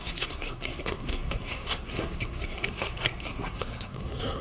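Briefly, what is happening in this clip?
Close-miked chewing of crisp air-fried Vienna sausage, a run of short wet clicks and crunches.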